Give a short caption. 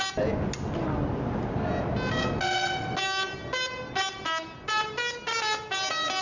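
DRSSTC Tesla coil playing a tune through its arcs: a run of buzzy notes of changing pitch, the discharge audio-modulated by an Arduino-driven interrupter.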